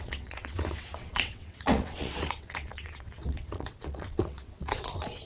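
Cats and kittens eating from ceramic bowls: faint, irregular chewing with small clicks, one a little louder about two seconds in.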